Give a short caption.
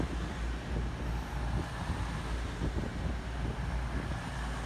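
Class 222 Meridian diesel multiple unit running into the platform, its underfloor diesel engines and wheels giving a steady low rumble as the carriages pass, with a few short knocks from the wheels on the track.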